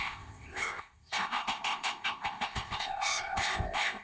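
Domestic fowl calling: a quick run of short clucking calls, then a long drawn-out call that falls slightly in pitch near the end.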